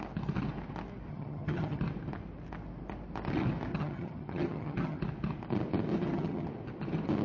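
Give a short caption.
Fireworks display.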